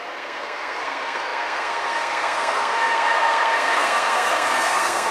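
Kintetsu electric commuter train approaching and passing close by. Its running noise grows steadily louder, with a steady high whine running through it.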